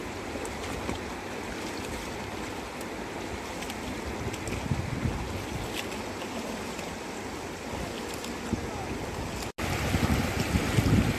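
Steady rush of fast-flowing river water over rocks and shallow rapids. After a brief break about ten seconds in, gusts of wind buffet the microphone.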